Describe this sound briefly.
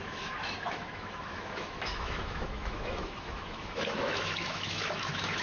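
Tap water running into a stainless-steel sink while boiled udon noodles are rinsed and rubbed by hand in it, with splashing.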